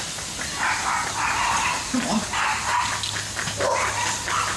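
A dog whining and yelping in short, repeated calls.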